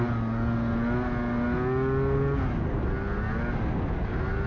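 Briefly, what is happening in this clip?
Honda Dio scooter engine under way, its revs repeatedly rising and falling as it accelerates and eases off through the CVT. The rider afterwards says the CVT is slipping.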